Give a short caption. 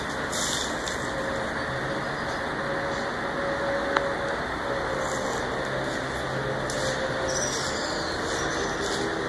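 Steady hum of distant city traffic.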